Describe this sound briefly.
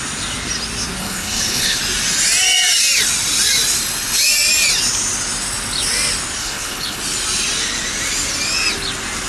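Tiny whoop quadcopter motors whining in short bursts.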